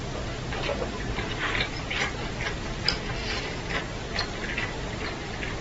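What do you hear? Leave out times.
Close-up chewing of a small cheeseburger: a run of short, wet clicks and smacks from the mouth, over a steady low hum.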